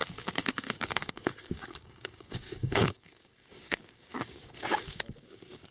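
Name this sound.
bubble wrap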